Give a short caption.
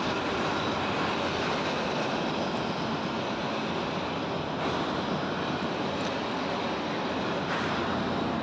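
A train running through the station: a steady rumble, with a few faint clicks and squeaks.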